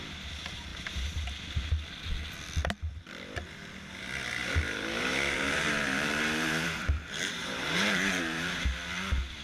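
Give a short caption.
Motocross dirt bike engine revving up and down repeatedly as the rider accelerates, shifts and backs off round the track, heard close from the onboard camera. Frequent low thumps and knocks run under it.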